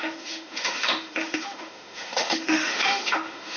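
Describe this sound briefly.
Irregular metallic clicks and scrapes of a screwdriver turning the flathead tank-to-bowl bolt inside a porcelain toilet tank, several clicks trailing a brief low ring.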